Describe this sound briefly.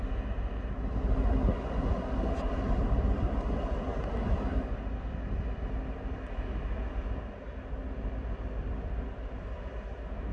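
Steady drone of large engines running.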